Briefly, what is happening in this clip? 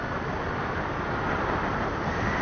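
Wind rushing over the microphone of a camera on a pole during tandem paragliding flight: a steady rush with slow swells.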